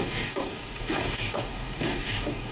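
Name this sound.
knife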